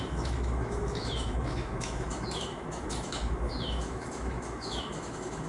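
A bird giving the same short falling chirp over and over, about once a second, with scattered crisp crunching clicks from chewing papad.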